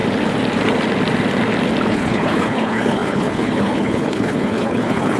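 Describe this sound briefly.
A small boat's motor running steadily, an even drone that holds without change.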